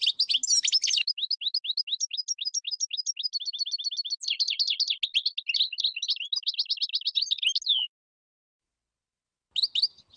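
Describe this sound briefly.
European goldfinch of the large 'Major' type singing: fast, high twittering phrases and rapid trills.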